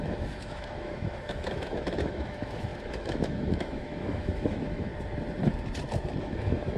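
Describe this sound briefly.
Enduro dirt bike engine running while the bike is ridden over rough off-road ground, with frequent knocks and rattles from the bike and rider jolting over the terrain.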